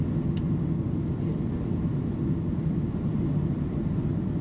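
Steady low roar inside the cabin of a Boeing 767-300 jetliner descending on approach, the blended noise of its jet engines and the airflow over the fuselage. A brief faint click about half a second in.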